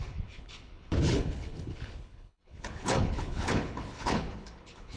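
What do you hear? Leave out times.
Handling noise from a boxed split-type air conditioner outdoor unit being carried and set down: a string of knocks, bumps and thumps.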